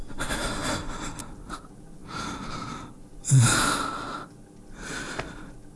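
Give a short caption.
Small objects scraped, rustled and knocked as they are handled and picked up off a floor, in a string of short bursts.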